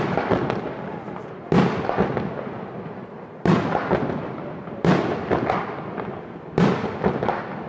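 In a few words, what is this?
fireworks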